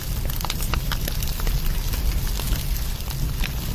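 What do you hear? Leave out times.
Wood bonfire crackling: a steady low rumble with many irregular sharp pops and snaps.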